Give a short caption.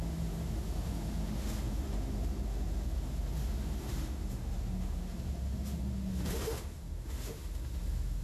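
Scania CN270UB city bus's 270 hp diesel engine running under way, heard from the driver's cab, its pitch rising and falling as the bus speeds up and slows.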